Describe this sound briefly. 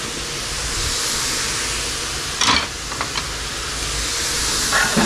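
Chopped onion, carrot and garlic sizzling steadily in olive oil in a skillet.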